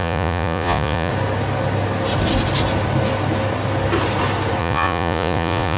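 Chicken rendang curry simmering in a stainless steel pot: a few faint pops and ticks, the clearest about five seconds in, over a steady low hum.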